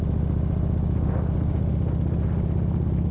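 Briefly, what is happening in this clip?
Motorcycle engine running steadily at an even cruising speed, a constant low drone with a hiss of wind and road noise over it.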